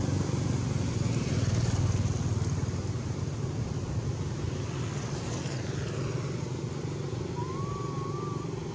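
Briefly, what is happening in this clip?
Road traffic dominated by motorcycles: a steady engine drone.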